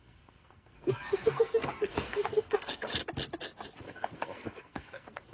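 A group of young men stifling laughter: after about a second of quiet, snickering and giggling break out, with a quick run of short high laughs and breathy bursts through covered mouths.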